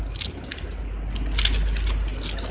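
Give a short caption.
Clear plastic packaging rustling and crinkling, with scattered small clicks and knocks from the earphones and the cardboard phone box being handled, over a steady low hum.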